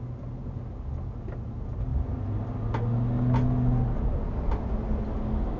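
Car engine accelerating from a stop, its hum rising and loudest about three and a half seconds in, with a few sharp clicks over it.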